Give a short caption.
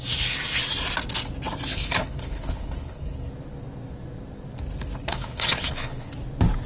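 Hands handling plastic lightstick parts and packaging: soft rustles and clicks.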